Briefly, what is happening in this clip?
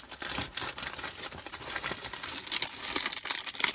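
Bag packaging crinkling and rustling as it is handled and rummaged through.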